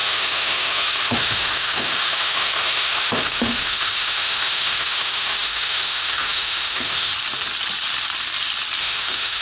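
Konnyaku pieces sizzling in sesame oil in a frying pan, a steady high hiss, while being stirred with long wooden cooking chopsticks. The chopsticks knock against the pan a few times, most clearly about a second in and around three seconds in.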